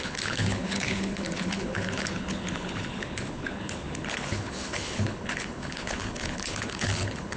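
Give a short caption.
A sheet of A4 paper crinkling and rustling as it is folded and creased by hand for origami, with many small crackles and a couple of soft knocks.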